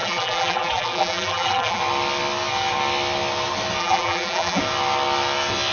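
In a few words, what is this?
hair clippers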